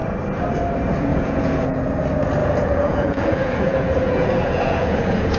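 Brussels metro train running through a station, a continuous rumble with a thin whine that slowly drops in pitch and a second, lower whine joining about a second in.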